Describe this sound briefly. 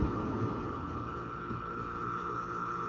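GE window air conditioner running with a steady high-pitched whine.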